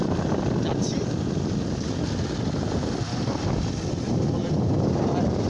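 Wind rushing and buffeting on a phone microphone carried on a moving motorcycle, a loud, steady, deep rumble that covers everything else.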